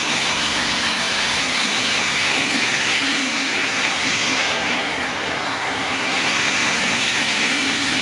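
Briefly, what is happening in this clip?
Water-cooled diamond blade of a stone bridge saw cutting through a granite slab: a loud, steady grinding noise over a low motor hum.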